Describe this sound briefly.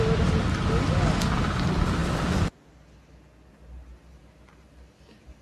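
Field audio of a prescribed burn in a pine forest.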